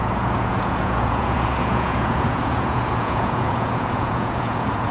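WorldStove PupStove wood-gas stove burning wood pellets, its flame making a steady rushing roar with a low hum underneath.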